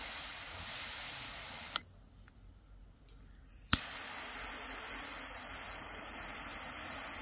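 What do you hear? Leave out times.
Butane jet torch lighter hissing steadily as its flame burns.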